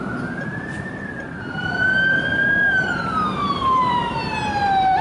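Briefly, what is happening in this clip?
Hong Kong Fire Services Department ambulance and paramedic motorcycle sirens in a slow wail.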